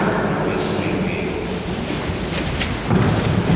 St. Sebastian, Ackerstraße, Berlin, Deutschland - St. Sebastian church, Ackerstraße, Berlin - Croatian mass.
St. Sebastian church, Ackerstraße, Berlin - Croatian mass. Priest and believers.
[I used an MD recorder with binaural microphones Soundman OKM II AVPOP A3]
Berlin, Deutschland, European Union, 10 January, 17:20